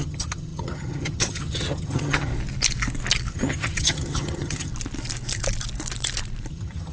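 Close-miked chewing and mouth sounds of eating deep-fried whole striped bass, with irregular sharp clicks as the fried fish is picked apart by hand and chewed. A steady low hum runs underneath.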